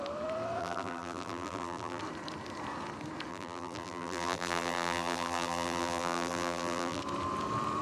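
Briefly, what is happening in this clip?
Sur-Ron X electric dirt bike riding on a wet path.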